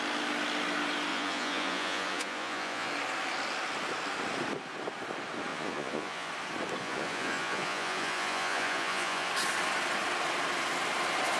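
Diesel locomotive engine running steadily as a passenger train approaches, with the steady rumble of the train over the track growing slightly louder near the end.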